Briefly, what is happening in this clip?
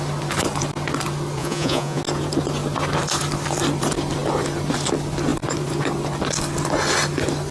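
A person chewing a soft corn-shaped hot dog, close to the microphone.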